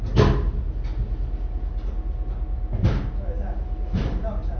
富岡機廠, Yangmei District, Taoyuan City - The train starts
The train starts, Train Factory
Zoom H6 MS +Rode NT4 ( Railway Factory 20140806-14)
Yangmei District, Taoyuan City, Taiwan, August 2014